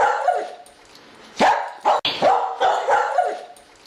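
A dog barking in a quick series of short, yipping barks, in two bouts with a brief pause between them.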